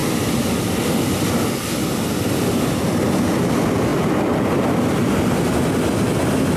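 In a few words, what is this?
balloon burner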